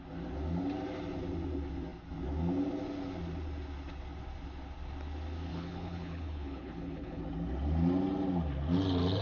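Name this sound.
car exhaust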